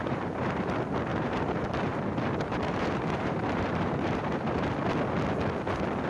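Wind buffeting the microphone at the open door of a moving passenger train, over the steady running noise of the coach on the track.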